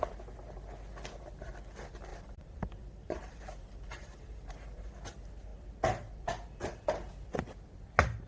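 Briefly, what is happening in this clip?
Hands handling a taped cardboard shipping box: scattered taps, knocks and scrapes of cardboard on a wooden desk.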